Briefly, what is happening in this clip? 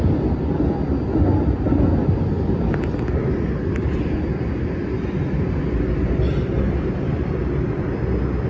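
R142 subway train running through a tunnel, heard from inside the car: a steady rumble of wheels on rail with a few sharp clicks along the way.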